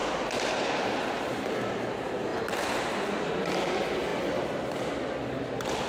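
Pelota smacked by bare hands in a main nue rally and rebounding off the wall and floor: five sharp, echoing smacks at irregular intervals, two close together near the start, one about two and a half seconds in, and two more close together near the end.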